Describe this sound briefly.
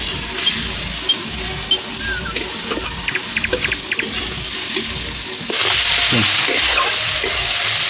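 Sliced pointed gourd (parwal) and onions frying in oil with spices in a kadai, sizzling while a metal spatula stirs and scrapes the pan.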